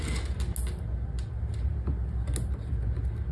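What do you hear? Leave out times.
Scattered light metallic clicks and clinks of a chain strap and its snap-hook clasps being handled and clipped onto a bag, over a low steady hum.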